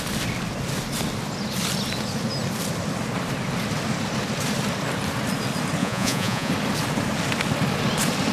On a small farm in Wales. Using handheld Lom microphones on a stereo bar.
Cymru / Wales, United Kingdom, February 2022